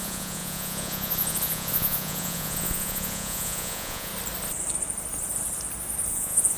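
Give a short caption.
Insects chirring in a dense, high-pitched pulsing chorus.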